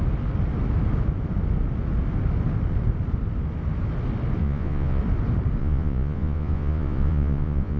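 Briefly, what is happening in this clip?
Steady rush of wind and airflow noise picked up by the onboard action camera of a radio-controlled FPV plane in flight.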